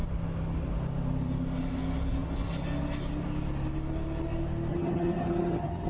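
Car engine accelerating in one long, steady pull, its pitch climbing slowly from about half a second in, over a heavy low rumble of engine and tyres heard from inside the car's cabin.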